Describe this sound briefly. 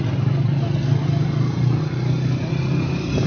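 Motorcycle engine running steadily at an even cruising speed, heard from the bike itself, with the hum of surrounding street traffic.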